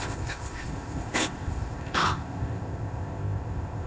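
A small dog giving two short, sharp barks during play, the second louder, about a second and a half and two seconds in.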